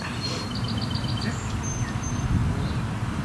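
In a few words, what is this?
outdoor ambience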